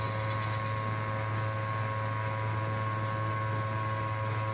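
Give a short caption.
Suzuki two-stroke van engines running at steady, unchanging revs during a road race, over a steady rushing noise.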